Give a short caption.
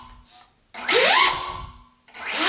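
Two brushless drone motors spinning air propellers.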